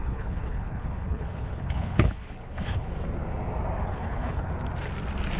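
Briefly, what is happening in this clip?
Packages in plastic mailers being handled and set down in a car: rustling with several knocks and thumps.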